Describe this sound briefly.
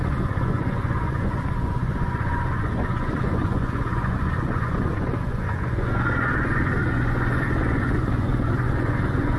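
Royal Enfield Classic 350's single-cylinder engine running while riding, heard from on the bike, with other motorcycles ahead.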